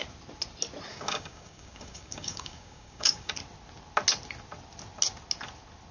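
Small plastic toy figures and toy food pieces being handled on a wooden surface: scattered light clicks and taps at irregular intervals.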